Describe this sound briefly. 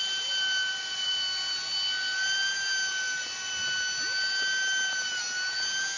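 Angle grinder with a sanding pad sanding a curved wooden table leg, a steady high hiss over the motor's whine.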